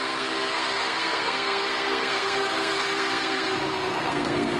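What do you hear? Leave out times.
Union Pacific 844's steam chime whistle sounding one long blast of several notes together.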